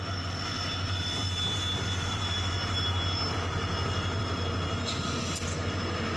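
Diesel locomotives running past close by: a loud, steady low engine drone over the rumble of wheels on rail, with a couple of sharp clanks about five seconds in.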